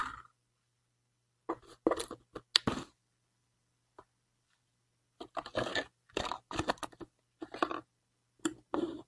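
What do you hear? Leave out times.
Short, separate bursts of crunching and scraping plastic: a plastic drink cup and its lid being handled, and a drinking straw pushed into the lid.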